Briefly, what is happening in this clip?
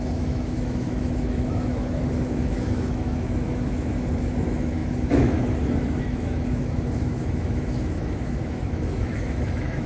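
Mori Seiki MH-633 machining centre milling a workpiece under flood coolant: a steady hum from the running spindle over the hiss and splash of coolant spray, with a few short knocks.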